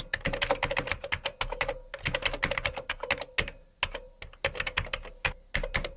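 Typing on a keyboard: rapid, irregular key clicks with a few short pauses, over a faint steady hum.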